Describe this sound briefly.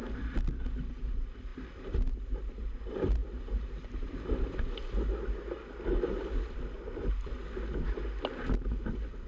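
Wind buffeting the microphone in a heavy, continuous rumble, with water rushing and splashing against the hull of a Hobie Tandem Island sailing kayak under way, waves slapping it over and over.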